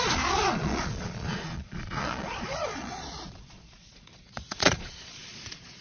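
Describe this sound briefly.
Tent door zipper being unzipped by hand in two long rasping pulls.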